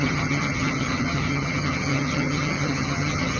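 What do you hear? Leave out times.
Crawler excavators' diesel engines running steadily, powering large hydraulic disc saw attachments that are cutting slots into a concrete and rock floor under a water spray.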